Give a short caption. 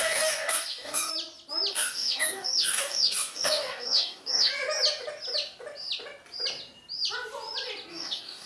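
Several baby chickens peeping without pause.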